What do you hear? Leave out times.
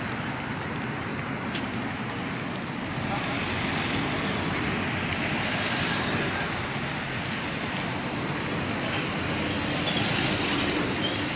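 Road traffic on a city avenue.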